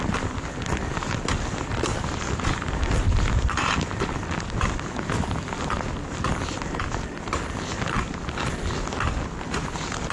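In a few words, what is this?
footsteps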